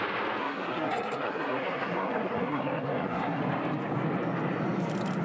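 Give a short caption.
Six Kawasaki T-4 jet trainers flying over in close formation.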